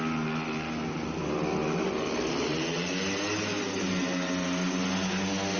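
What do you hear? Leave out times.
Speedway motorcycle's 500 cc single-cylinder methanol engine running hard on the track, its pitch repeatedly falling and rising as the throttle is eased and opened again.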